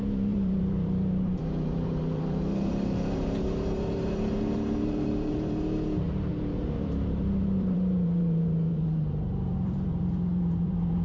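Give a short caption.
A car's engine heard from inside the cabin while driving on a race track.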